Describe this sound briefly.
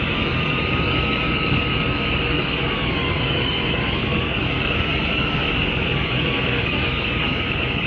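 Electric deep-drop fishing reel motor winding in line, a steady whine whose pitch wavers slowly up and down with the load of a hooked fish.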